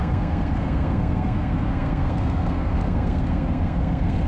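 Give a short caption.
Scania K270UB bus's rear-mounted five-cylinder diesel engine running under way, heard from inside the passenger saloon: a steady low drone mixed with road and tyre noise.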